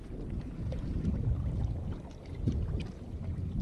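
Wind buffeting the microphone: a steady, gusting low rumble, with a few faint clicks.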